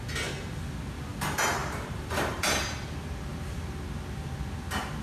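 Metal cookware in a commercial kitchen clanking: several sharp clangs of utensils against a wok and pans, loudest about one and a half and two and a half seconds in. A steady rushing noise runs underneath.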